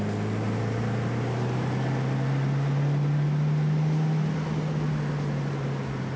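Subaru WRX's turbocharged flat-four through an Invidia R400 cat-back exhaust, heard from inside the cabin with the windows down. The exhaust note drops at the start, climbs steadily under acceleration for about four seconds, then eases off and falls, over road and wind noise.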